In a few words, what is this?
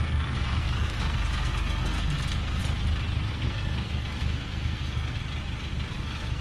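truck engine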